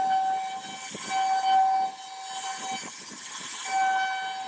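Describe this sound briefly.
CNC router spindle carving grooves into a wooden door panel.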